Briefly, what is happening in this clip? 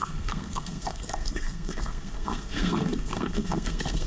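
A dog crunching dry kibble, a steady run of irregular short crunches and clicks as it chews.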